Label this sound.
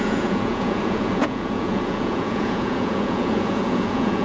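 air conditioner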